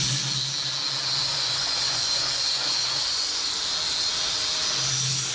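Angle grinder grinding slag off the torch-cut edge of a steel plate, the wheel on the metal giving a steady, loud, high hiss over the motor's hum.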